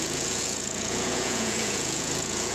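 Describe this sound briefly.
LASKI F500H stump grinder running under load, its cutter wheel grinding into an ash stump and throwing wood chips. It makes a steady, even engine drone mixed with the noise of the cutting teeth chewing wood.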